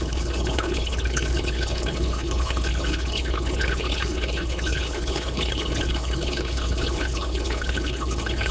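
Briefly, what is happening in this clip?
Aquarium water trickling and dripping steadily, with a low steady hum underneath.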